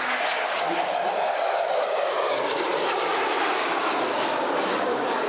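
Large RC model jet's turbine engine running in a flyby: a loud, steady rushing jet noise, with a faint high whine that falls in pitch over the first two seconds as the jet passes.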